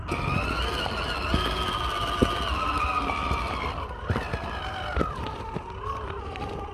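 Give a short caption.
Electric motor and geared drivetrain of a 1/10-scale Element RC rock crawler whining, the pitch rising and falling with the throttle as it crawls over rock.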